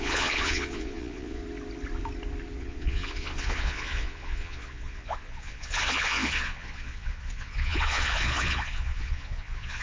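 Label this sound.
water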